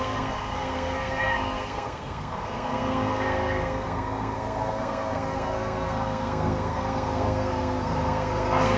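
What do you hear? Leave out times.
1967 Ski-Doo Olympique's 250cc single-cylinder two-stroke engine running as the snowmobile travels over snow.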